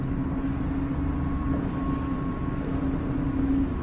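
Steady low hum with a faint held tone, unchanging throughout: indoor background noise.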